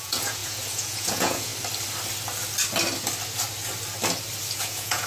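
Potato pieces sizzling in hot oil in a metal kadai while a metal slotted spatula scoops them out onto a steel plate, giving several sharp clinks of metal on metal over a faint steady sizzle.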